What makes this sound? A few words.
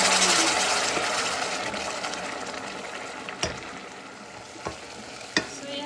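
sizzling pot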